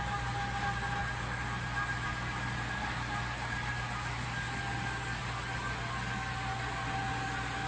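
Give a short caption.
Motorized 00 scale model Garratt locomotive running on the track, its large motor, chain drive and gearboxes making a steady whirring hum with a thin high whine. It is kind of noisy because of the chain drive.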